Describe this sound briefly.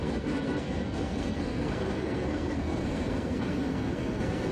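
Freight cars rolling past close by, a steady rumble and clatter of wheels on rail.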